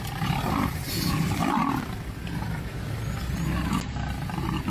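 Two leopards growling at each other in a territorial face-off between a resident and an intruder, with a steady low rumble and louder growls about one and a half seconds in and again near the end.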